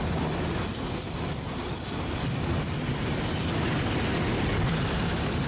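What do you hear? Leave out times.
Loaded autorack freight cars rolling past: a steady loud rumble and clatter of steel wheels on rail.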